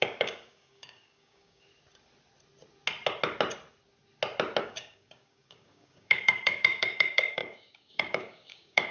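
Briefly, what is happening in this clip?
Wood-carving chisel being struck with a mallet as it cuts into a carved wooden relief panel: short runs of quick, sharp, clinking taps, about a dozen runs with brief pauses between them.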